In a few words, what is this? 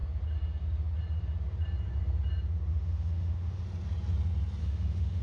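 diesel locomotive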